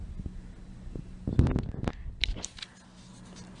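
Small clicks and rustles of handling, with a denser rustle about one and a half seconds in and a brief high squeak soon after, over a low steady hum that fades out before the end. The thermostat-controlled case fan has not yet started.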